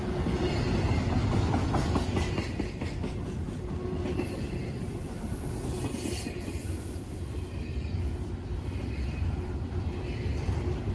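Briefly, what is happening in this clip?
CSX double-stack intermodal freight train's well cars rolling past: a steady heavy rumble with a rhythmic clickety-clack of wheels over rail joints.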